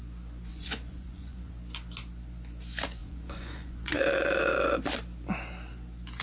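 Soft clicks and flicks of trading cards being handled and swapped in the hands, a handful of short ticks over a steady low hum. About four seconds in, a short vocal sound from the person handling them.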